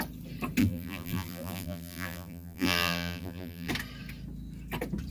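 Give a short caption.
Water splashing and sloshing as a snorkeler swims alongside an outrigger boat's float.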